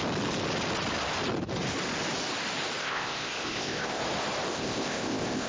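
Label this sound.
wind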